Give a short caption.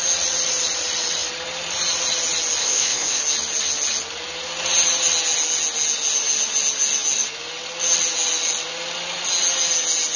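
Angle grinder running steadily while its abrasive disc is pressed on and off the mild-steel teeth of a hedge trimmer blade to sharpen them.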